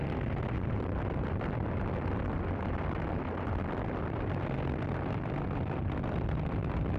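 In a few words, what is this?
motorcycle engine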